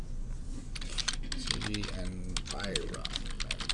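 Computer keyboard typing: a quick run of keystrokes entering a web search.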